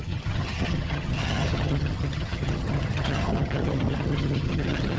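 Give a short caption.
Wind rushing over the camera microphone as a mountain bike descends a downhill trail, a loud steady low rumble, with the bike rattling and knocking over rough ground throughout.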